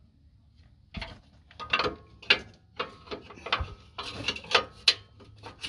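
Steel pry bar levering against a front lower control arm and its rubber suspension bush, making a run of irregular metallic clicks and clunks that start about a second in. The bush being pried is worn (chopped out).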